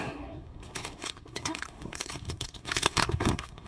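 Hard plastic graded-card slabs clicking and clacking against each other as a stack of them is slid across a mat, in irregular clusters of sharp clicks.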